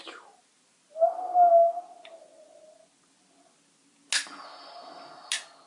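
A brief pitched vocal sound, held for about a second, then two sharp clicks about a second apart from an orange plastic toy pistol, the first the loudest.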